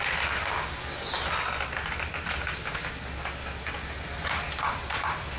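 Bengal kittens playing at a plastic circular track toy on a wooden floor: faint scuffing and light patter of paws, with several sharp clicks and taps from paws striking the plastic track near the end.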